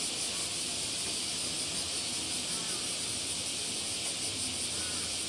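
Steady outdoor railway-station background noise: a constant high hiss over a low hum, with a few faint short chirps now and then.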